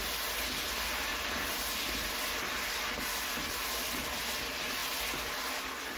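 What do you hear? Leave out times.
Meat and sliced onions sizzling steadily in a frying pan as they are stirred with wooden spatulas.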